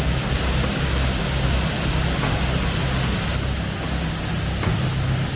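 A waterfall in full flow pouring over rock ledges: a loud, steady rush of white water with a strong low rumble.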